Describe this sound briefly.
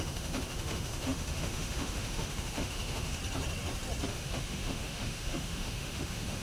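A steam road roller running: a steady low rumble under steam hissing, with many light rapid beats.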